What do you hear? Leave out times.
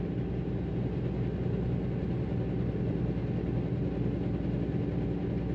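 International semi-truck's diesel engine running at a steady cruise with road noise, heard from inside the cab at highway speed.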